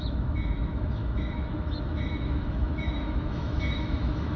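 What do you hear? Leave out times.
CSX diesel freight train coming out of a tunnel and rolling past.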